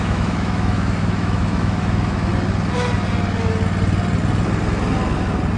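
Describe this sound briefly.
Lawn mower engine running steadily at a constant speed.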